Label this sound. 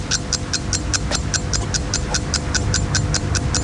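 clicking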